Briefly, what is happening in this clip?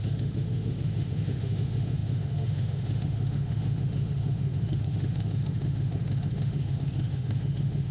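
Freshly rebuilt Mercury 305 small-block Chevy V8 marine engine running steadily on an engine run stand, loud and even.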